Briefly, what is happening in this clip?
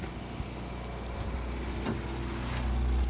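Clicks and knocks inside a car.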